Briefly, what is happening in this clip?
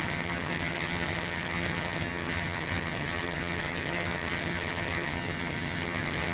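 Steady in-cab noise of a vehicle driving at speed on a rain-soaked motorway in heavy rain: engine drone and low road rumble under a constant hiss of rain and tyre spray.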